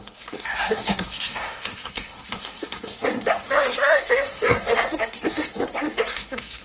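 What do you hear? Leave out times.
Three-week-old Irish terrier puppies whimpering and squealing.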